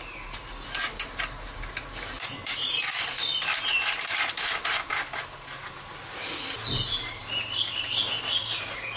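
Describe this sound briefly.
Small clicks and taps of TIG torch parts being handled and fitted by hand: the copper collet, collet body and pink ceramic nozzle clicking against the torch head.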